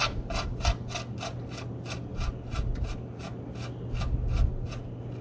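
Steel drain plug being spun by hand into the oil pan of a 1949 Willys CJ-3A: an even run of short rasping scrapes, about four a second, as the threads turn.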